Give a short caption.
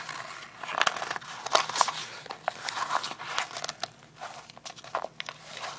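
Thin tissue paper and paper towels being torn and crumpled by hand.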